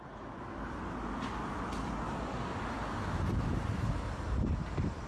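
Steady roadside traffic noise picked up outdoors on a phone microphone, fading in at the start, with a few low bumps on the microphone in the second half.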